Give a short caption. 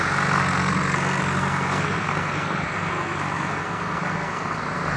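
JCB backhoe loader's diesel engine running steadily as it works.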